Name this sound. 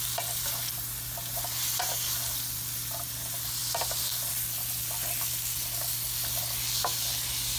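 frying pan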